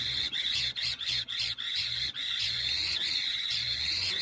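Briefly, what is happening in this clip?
Mitsubishi L300 pickup's engine revved over and over.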